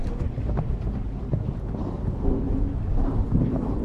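Wind buffeting the microphone in a steady low rumble, with a few scattered soft thuds from a horse's hooves cantering on arena sand.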